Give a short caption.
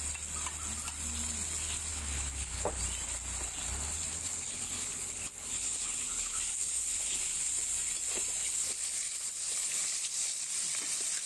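Food frying in hot oil in a pan, a steady sizzle, with a few light knocks.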